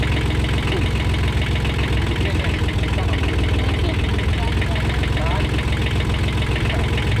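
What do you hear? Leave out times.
Kubota B7001 garden tractor's small diesel engine idling steadily.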